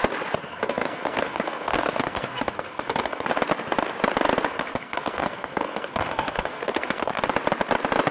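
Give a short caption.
Fireworks display: a dense, continuous barrage of rapid bangs and crackles from aerial shells and crackling stars, overlapping without pause.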